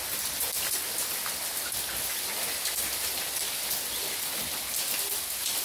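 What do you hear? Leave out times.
Steady rain hiss with individual drops ticking sharply on a nearby surface at irregular moments, falling while the sun is out.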